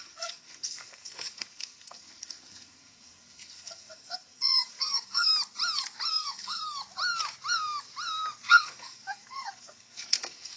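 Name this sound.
puppy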